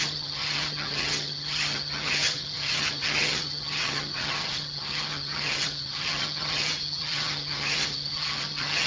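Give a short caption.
Straight razor stropped on a red latigo leather hanging strop for finishing.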